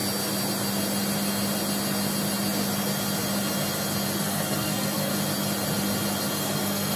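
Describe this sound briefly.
Amica WA 14680 W front-loading washing machine spinning its drum.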